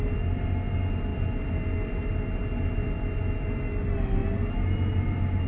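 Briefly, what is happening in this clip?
Combine harvester running while unloading canola seed through its auger, heard from inside the cab: a steady low engine rumble with a high whine from the machinery that dips slightly in pitch a few times.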